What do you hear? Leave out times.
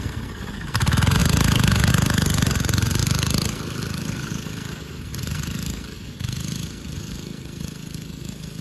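Small 196cc single-cylinder diesel engine on a go-kart under throttle.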